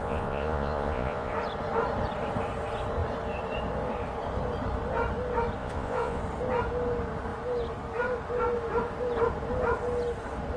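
A dog barking over and over in a steady run of short barks, about two a second, more regular in the second half. Faint birdsong chirps sound above it.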